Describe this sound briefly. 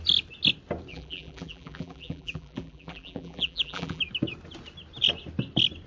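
A brood of Wyandotte chicks peeping continuously: many short, high, falling cheeps overlapping one another. A few louder rustles and knocks cut in.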